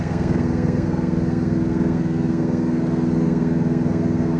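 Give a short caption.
Single-engine Van's RV light aircraft's piston engine and propeller droning steadily in the cockpit at a constant power setting.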